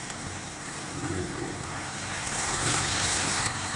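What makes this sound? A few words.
frying pan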